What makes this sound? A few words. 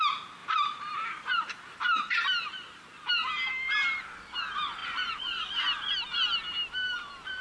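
bird flock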